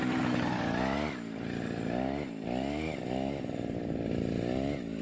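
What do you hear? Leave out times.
Small two-stroke chainsaw engine of a homemade snowmobile revving up and down over and over as the rider works the throttle.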